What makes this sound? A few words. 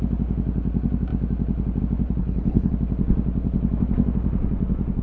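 motorcycle engine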